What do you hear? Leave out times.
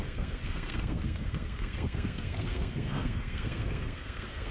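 Wind buffeting the microphone over the rumble of a mountain bike descending a dirt trail at speed: tyres rolling over dirt and gravel, with the bike rattling and knocking over bumps.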